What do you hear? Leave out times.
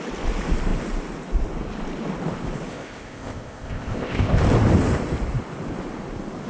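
Sea waves washing in on the shore, with wind buffeting the microphone.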